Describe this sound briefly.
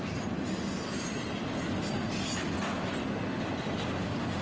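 Double-stack intermodal freight cars loaded with shipping containers rolling past: steel wheels on the rails giving a loud, steady rumble and clatter, with brief high-pitched wheel squeals now and then.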